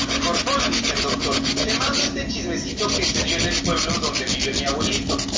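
Nail file rubbing quickly back and forth across the edge of a clear plastic nail tip, shaping it. Two runs of fast, even strokes, about eight a second, with a short pause a little over two seconds in.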